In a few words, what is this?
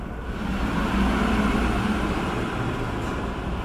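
jet engine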